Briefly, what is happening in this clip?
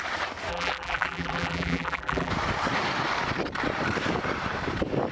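Skis scraping and hissing over packed, chopped-up snow on a fast downhill run, with wind buffeting the microphone; a continuous rushing noise that swells and dips with the turns.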